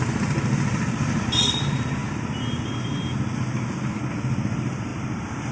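A motor vehicle's engine running with a steady low rumble, starting suddenly just after the beginning. A brief click about one and a half seconds in.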